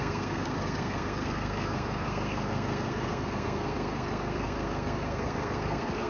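Narrowboat's diesel engine running steadily, a low even drone.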